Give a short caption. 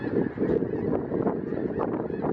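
A flock of thousands of snow geese calling, a dense, continuous chorus of overlapping honks.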